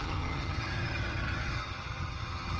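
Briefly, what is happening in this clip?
A Ducati Multistrada's V-twin engine running under way, with wind rumbling on the microphone.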